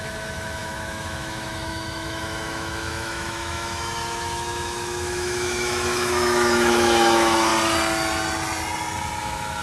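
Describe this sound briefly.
Radio-controlled Stevens AeroModel X-480 model airplane flying overhead, its motor and propeller giving a steady pitched hum.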